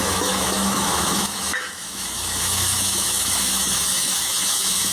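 Green chilli and ginger-garlic paste sizzling in hot oil with frying onions in an aluminium kadai, with a few light clinks of metal against the pan. The sizzle dips suddenly about one and a half seconds in, then builds again.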